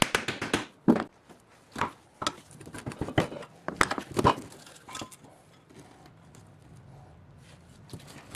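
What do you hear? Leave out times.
Hand work on the metal parts of an electric motor.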